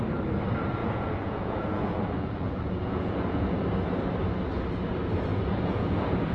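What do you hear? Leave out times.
Boeing 787-9 Dreamliner's twin turbofan engines on landing approach.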